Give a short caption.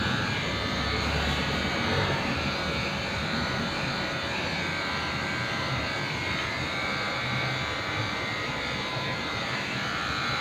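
Electric dog grooming clippers running with a steady buzz as they shave down a Shih Tzu's coat, with a few faint clicks.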